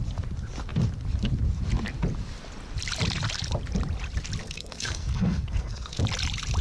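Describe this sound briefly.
Wind buffeting the microphone and water slapping against a kayak's hull on a choppy sea.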